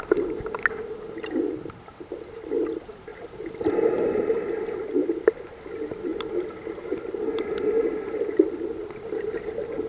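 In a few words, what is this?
water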